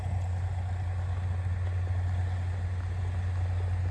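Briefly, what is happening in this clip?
Steady low drone of a running engine, unchanging in pitch and level.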